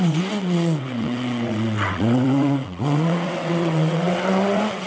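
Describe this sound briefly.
Racing car engines at full throttle, a succession of cars passing.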